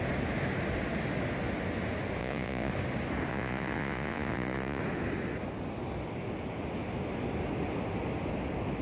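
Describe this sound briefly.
Ocean surf breaking and washing up a sandy beach.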